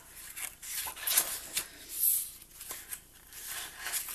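Pages of a large hardcover picture book being handled and turned: paper rustling and sliding, with a couple of louder swishes about one and a half and two seconds in.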